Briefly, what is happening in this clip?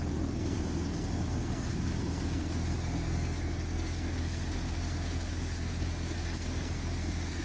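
Balwan thresher running steadily under load while threshing pigeon peas (tur). A constant low engine drone runs under the clatter and rush of the machine.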